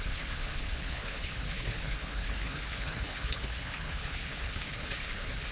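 Ground lamb and chopped vegetables sizzling steadily in a frying pan, with scattered light crackles.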